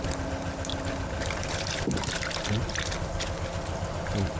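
Steady rush of flowing water with a low rumble, while decoy ayu are being netted from a holding tank. A low hum stops about a second in, and a few short murmured voice sounds break through.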